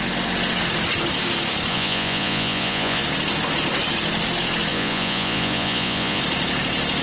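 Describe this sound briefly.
Kubota B8200 compact tractor's three-cylinder diesel engine running steadily while it drives the backhoe hydraulics, its note shifting a little now and then as the digging arm takes load.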